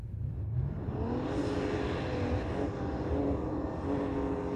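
An off-road 4x4's engine revs up about a second in, then runs steadily at high revs under full throttle as it tries to climb a dune of very soft, loose sand.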